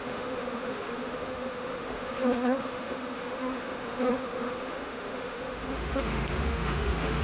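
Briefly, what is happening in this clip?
Honey bees from an exposed colony buzzing, with a few sharp knocks from the removal work.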